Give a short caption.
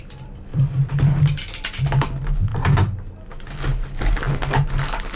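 Plastic shrink-wrap crinkling and tearing as a sealed box of trading cards is opened, with irregular rustles and a few sharper crackles.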